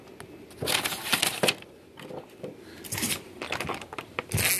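Rustling and light clicks from solar-panel cables and plug connectors being handled, in short bursts about a second in, around three seconds, and near the end.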